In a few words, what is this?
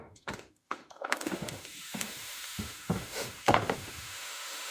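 frying food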